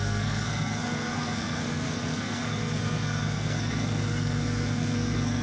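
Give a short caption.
Large propane-fuelled forklift's engine running steadily at idle.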